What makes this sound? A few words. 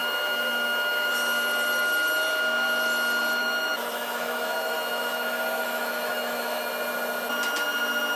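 table saw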